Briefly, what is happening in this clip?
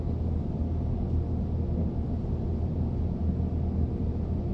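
Tokyo Metro 05 series subway train running, heard from inside the passenger car: a steady rumble of wheels on the rails with a faint even hum over it.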